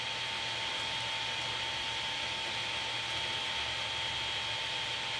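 Ender 3 Pro 3D printer's cooling fans running steadily, a constant hum with a faint high whine, while the hot end is held at printing temperature.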